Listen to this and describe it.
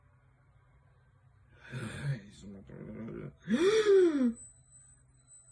Sound effects > Human sounds and actions
Gasp/Breath of air
Gasps made by me for a college project.